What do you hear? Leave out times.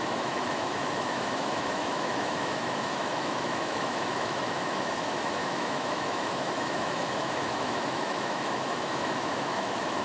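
Heavy rain falling steadily on trees and foliage, with water pouring off a roof edge: an even, unbroken hiss.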